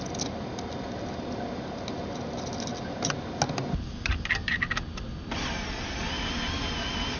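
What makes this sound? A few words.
cordless drill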